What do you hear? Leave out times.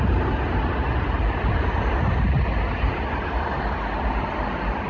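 Airbus A320neo's CFM LEAP-1A turbofan engines at take-off power during the take-off roll: a steady deep rumble with a hiss, slowly fading as the airliner accelerates away.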